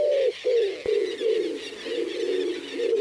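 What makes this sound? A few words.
pigeon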